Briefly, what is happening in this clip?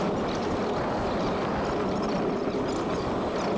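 A motor vehicle running on the move, with a steady loud rush of engine and wind noise.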